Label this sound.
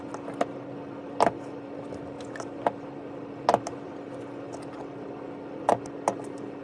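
hot glue gun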